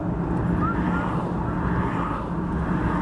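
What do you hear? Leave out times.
Steady roar of highway traffic passing close by, over a low, even engine hum.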